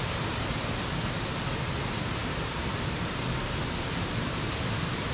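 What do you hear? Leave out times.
Waterfall rushing: a steady, loud hiss of falling water that does not change.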